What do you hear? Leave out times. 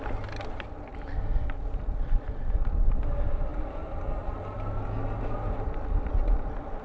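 Eahora Juliet e-bike riding along a paved trail: a steady rumble of tyres on asphalt and wind buffeting the microphone.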